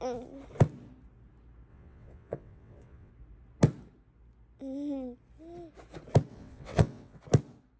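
A toddler making a few short babbling sounds, with six sharp taps scattered among them, the last three coming about half a second apart near the end; the taps are the loudest sounds.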